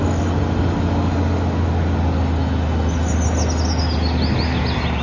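Diesel engine of an eight-wheel tipper lorry running with a steady low hum while the tipper body is raised. Birds chirp near the start and again from about two and a half seconds in.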